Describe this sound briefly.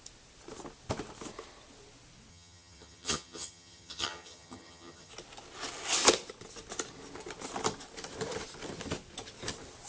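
Unboxing handling noise: a utility knife slitting a cardboard webcam box, with scattered sharp clicks and taps of cardboard and clear plastic packaging.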